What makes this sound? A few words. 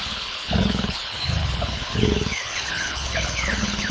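leopard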